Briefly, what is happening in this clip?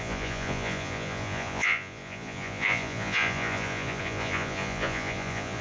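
A metal ladle clinking a few times against the pot and the ceramic plate as oden is served, over a steady soft bubbling hiss from the simmering oden broth.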